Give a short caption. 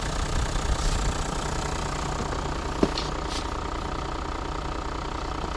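Toyota Land Cruiser 100's 4.2-litre diesel engine idling steadily.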